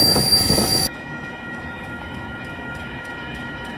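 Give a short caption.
Metra bilevel commuter train cars rolling past, their steel wheels squealing on the rails in several high tones that shift and overlap.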